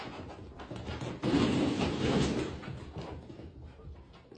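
Plastic ball-pit balls rattling and rustling against each other as a dog burrows among them, loudest about one and a half seconds in and then quieter.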